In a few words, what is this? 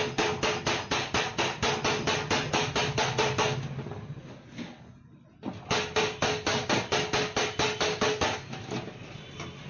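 pliers tapping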